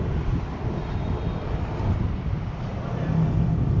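Motorbike and car traffic on a city street: a steady rumble that swells about three seconds in.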